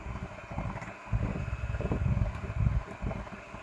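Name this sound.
hand mixer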